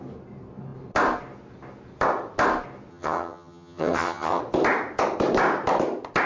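Slow clap by a small group: single hand claps about a second apart at first, then coming closer and closer together until about four or five a second.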